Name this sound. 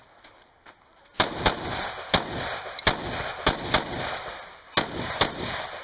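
rifle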